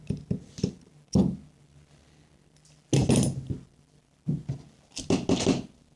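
Small screws and a screwdriver handled on a rubber work mat while motor screws are taken out of a drone arm: scattered clicks, a sharp knock about a second in, then two bouts of clattering and rustling, with a plastic parts bag being handled near the end.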